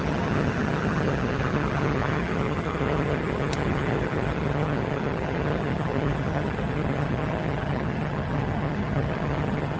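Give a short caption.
Steady low rumble of road traffic.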